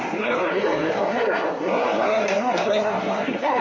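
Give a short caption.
Background chatter of many people talking at once, a steady babble of overlapping voices with no single voice standing out.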